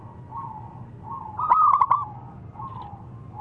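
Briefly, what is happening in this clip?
Zebra dove (perkutut) cooing.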